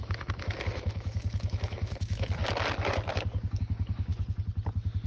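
An engine idling steadily, with an even, rapid throb, and a short burst of rustling noise about two and a half seconds in.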